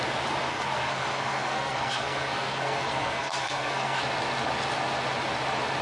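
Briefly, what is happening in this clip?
Hands handling and fitting small foam model-airplane parts at the tail: scattered light clicks and rustles over a steady low hum.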